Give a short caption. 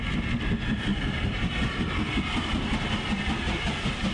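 LMS Class 5MT 'Black 5' two-cylinder 4-6-0 steam locomotive working hard with a passenger train, its chimney exhaust beating in a rapid, even rhythm.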